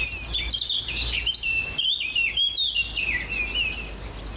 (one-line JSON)
{"title": "Férange, Ébersviller, France - Early Birds", "date": "2012-04-28 09:11:00", "description": "Birds in the morning", "latitude": "49.29", "longitude": "6.40", "altitude": "239", "timezone": "Europe/Paris"}